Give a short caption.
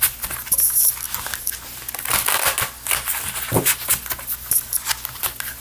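A deck of tarot cards shuffled by hand.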